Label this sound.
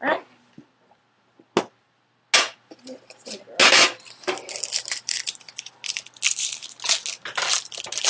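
plastic wrap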